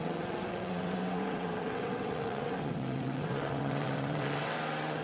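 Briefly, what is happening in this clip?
A 5.7-litre LS1 V8 with a G5X4 camshaft runs on a chassis dyno through long-tube headers, with the dyno's cooling fan blowing.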